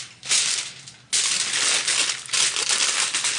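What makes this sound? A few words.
aluminium foil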